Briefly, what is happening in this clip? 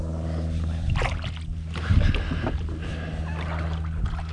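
Water splashing as a snook is lowered over the side of a kayak and released by hand.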